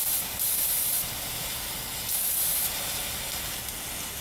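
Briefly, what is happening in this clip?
A burning pyrotechnic hissing steadily.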